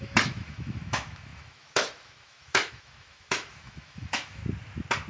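Wooden laundry paddle (palo-palo) beating wet clothes on a concrete slab: about seven sharp slaps at an even pace, a little under one a second.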